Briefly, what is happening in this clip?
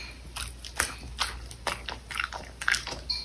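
Samoyed dog chewing mouthfuls of soft cake and smacking its lips: a faint, irregular run of short wet clicks.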